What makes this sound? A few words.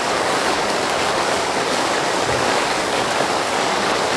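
rain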